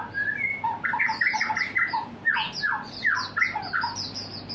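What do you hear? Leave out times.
Small caged songbird singing a long, continuous run of rapid chirps, whistled notes and fast trills, with a faint steady low hum beneath.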